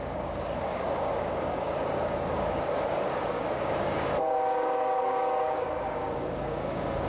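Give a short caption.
Freight locomotive air horn sounding three blasts for a grade crossing.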